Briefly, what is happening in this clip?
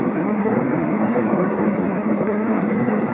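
Airbus A320 cabin noise heard by the wing on the descent: a steady rush of airflow and jet engines running, with a constant low hum underneath.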